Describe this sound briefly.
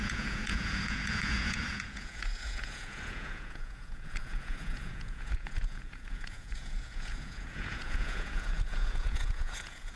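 Skis scraping and sliding over groomed snow at speed, coming in surges, with wind rumbling on the microphone throughout.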